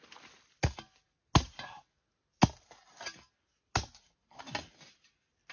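Metal spade blade chopping into hard earth, one sharp strike about every second, each followed by a short scrape as the blade is pulled back through the soil.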